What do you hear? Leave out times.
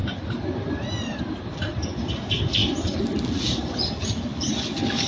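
Monkeys making many short, high-pitched squeaks and chirps, with two whining calls that rise and fall.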